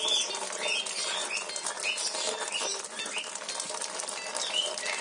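A thin stream of water pouring and splashing onto a bathing ringneck parrot and its wire cage, with the bird's wet wings flapping in the spray. The splashing goes on steadily, full of small irregular clicks and pats.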